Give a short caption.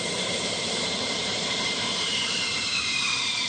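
F-16 fighter jet engines running on the ramp: a steady high-pitched whine with higher tones that slowly dip and rise again, over a constant rush.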